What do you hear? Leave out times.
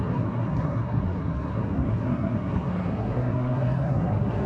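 Steady outdoor background rumble, even throughout, with no distinct events.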